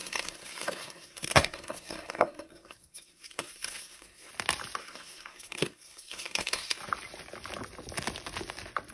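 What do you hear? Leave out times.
Blocks of reformed gym chalk crushed and crumbled by hand into loose chalk powder: irregular dry crunches and crackles, with softer powdery rustling between them.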